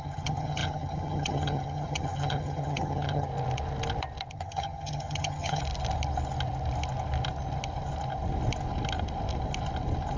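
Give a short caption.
Bicycle riding over a rough, patched lane, heard through a GoPro: steady wind buffeting and tyre rumble, with frequent small clicks and rattles from the bike.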